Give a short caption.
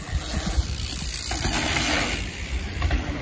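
Low, uneven wind rumble on the microphone, with bicycles rolling over the dirt pump track and the faint ticking of their freewheels as the riders coast.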